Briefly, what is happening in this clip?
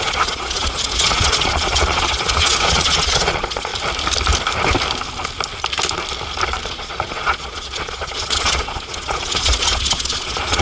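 Mountain bike rattling and clattering continuously as it descends a rough dirt and rock trail, heard from a camera mounted on the handlebars, with many irregular knocks as the wheels hit bumps.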